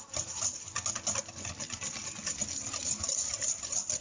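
Eggs and grated pecorino being beaten by hand in a stainless steel bowl: a quick, irregular run of utensil clicks and scrapes against the metal, several a second.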